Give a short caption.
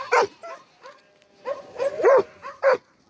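A flock of sheep bleating.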